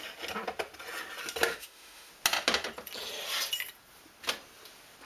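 Metal parts of a brass paraffin pressure stove's burner clinking and knocking as they are picked up and handled: a series of sharp metallic clicks, with a brief scraping rattle about two and a half seconds in.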